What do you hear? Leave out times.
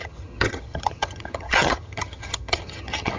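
Hands handling and opening a cardboard trading-card box: crinkling, tearing and scraping of the packaging.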